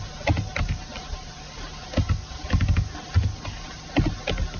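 Computer keyboard being typed on: uneven runs of individual keystroke clicks, a few per second.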